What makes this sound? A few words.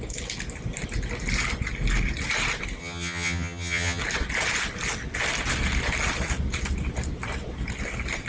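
plastic packaging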